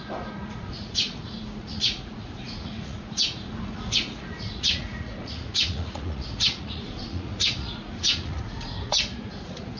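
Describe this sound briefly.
Sparrows chirping.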